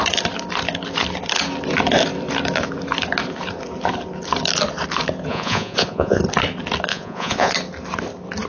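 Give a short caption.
A golden retriever chewing a dried pig ear, with irregular crunches and sharp cracks as its teeth break the hard chew.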